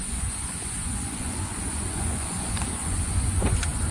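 Steady high-pitched insect chorus, with a low rumble underneath and a couple of faint clicks a little past halfway.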